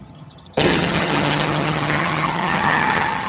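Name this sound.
car tyres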